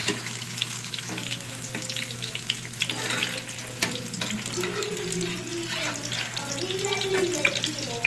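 Eggplant omelette patties frying in hot oil in a pan: a steady sizzle full of sharp crackles and pops from the spattering oil.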